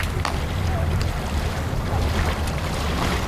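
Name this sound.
applause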